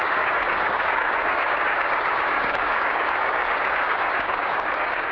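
Audience applauding steadily after an operatic tenor aria, beginning to fade near the end.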